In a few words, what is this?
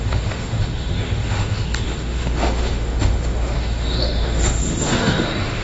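ambience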